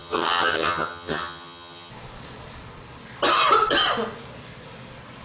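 A woman coughing hard in two bouts about three seconds apart; the first is a short run of coughs, and the second, the loudest, is a single longer fit.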